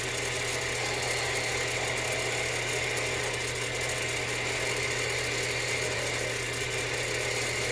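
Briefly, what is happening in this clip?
An electric workshop machine motor running steadily with a low hum.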